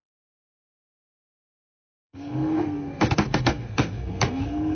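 Silence for the first two seconds, then a rapid, irregular series of sharp bangs over a steady noisy background with a tone that rises and falls about every second and a half.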